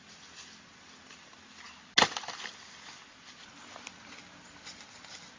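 Light crunching and rustling in dry leaf litter, with one sharp, loud thump about two seconds in, followed by a few smaller knocks.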